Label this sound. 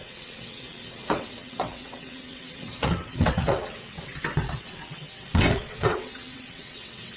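dishes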